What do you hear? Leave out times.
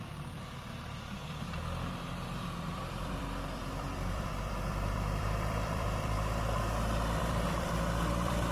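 JCB 3DX backhoe loader's diesel engine running as the machine drives and works its front loader bucket in soil.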